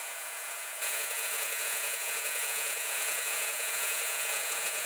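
Bandsaw blade cutting through a flat aluminum bar, a steady sawing noise that gets louder about a second in as the blade bites into the metal.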